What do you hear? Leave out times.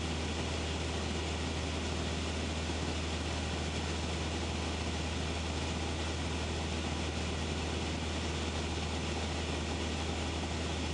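Cessna 172's piston engine and propeller running at steady power in level flight, heard from inside the cockpit as a constant low drone.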